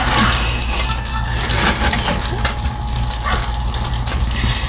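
Ground meat with diced bell pepper and onion sizzling faintly in a skillet, its soy-sauce juices bubbling, while a silicone spatula stirs and scrapes it with scattered soft clicks. A steady low hum runs underneath.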